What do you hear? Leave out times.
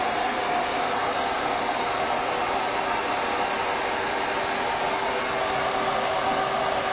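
Handheld hair dryer running steadily on a high setting, a constant rush of blown air with a faint steady motor whine.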